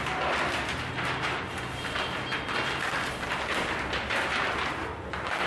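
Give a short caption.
Stacks of paper ballots rustling and shuffling as they are sorted by hand on a cloth-covered table, in a run of irregular papery swishes.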